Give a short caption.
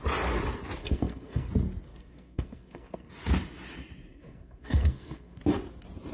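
Irregular thunks, taps and rustling as cardboard boxes of baseball cards are handled, shifted and set down on a table.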